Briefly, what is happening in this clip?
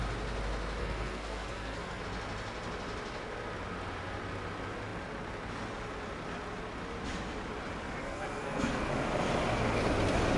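Articulated lorry with a low-loader trailer running past.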